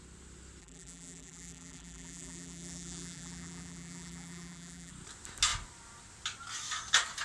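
A passing road vehicle's engine hums low and steady, swelling and then cutting off about four and a half seconds in. It is followed by a few sharp knocks and clatters.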